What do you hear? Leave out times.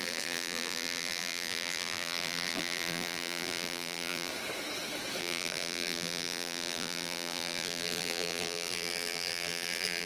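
HO-scale model train running along the track: a steady rushing, rattling hiss of its wheels on the rails.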